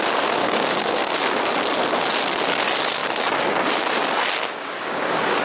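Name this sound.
speedboat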